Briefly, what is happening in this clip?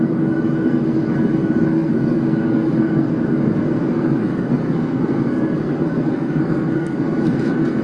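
Boeing 737-900ER cabin noise during the climb after takeoff, heard at a window seat over the wing: the CFM56-7B engines' steady drone mixed with airflow rumble, with a few steady whining tones on top.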